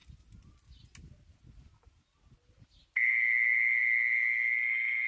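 A few handling knocks and clicks, then about three seconds in a battery-powered horn loudspeaker suddenly starts playing a recorded mole cricket call: a loud, steady, high-pitched call that cuts off abruptly. The call is played to lure mole crickets.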